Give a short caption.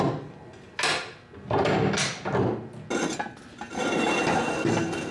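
High-lift (Hi-Lift) farm jack being worked by hand: an irregular series of sharp metal clanks and rattles from the climbing pins and handle on the steel bar as the handle is pumped to raise the vehicle.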